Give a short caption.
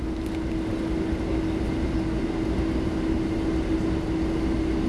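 Cabin noise inside a Boeing 747-400 taxiing.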